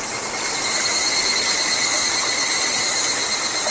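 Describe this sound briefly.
Insects chirping steadily in several high, pulsing bands, with a few light clicks and knocks of cookware being handled.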